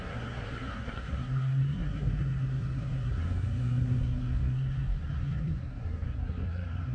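A car engine running close by, a steady low hum over the noise of the street.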